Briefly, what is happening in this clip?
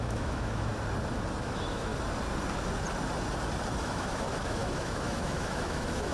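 Street traffic noise with car engines running as cars pull up at the kerb.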